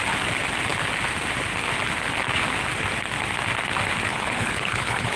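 Steady rain falling on a wet road, with scattered sharper drop ticks from about halfway through.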